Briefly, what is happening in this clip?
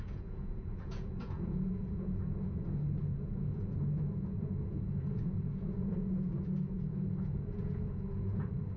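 Stadler RABe 515 'Mutz' electric multiple unit running at speed, heard from the driver's cab: a steady low rumble of wheels on track with an even drive hum.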